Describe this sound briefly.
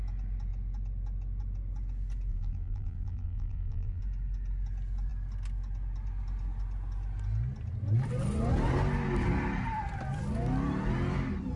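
Dodge Hellcat's supercharged 6.2-litre Hemi V8 holding a steady low rumble.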